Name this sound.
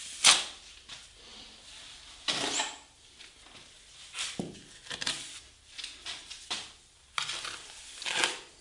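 plastering trowel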